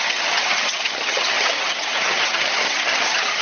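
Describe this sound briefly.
Hail falling steadily on a wooden deck: a dense, even patter of many small impacts.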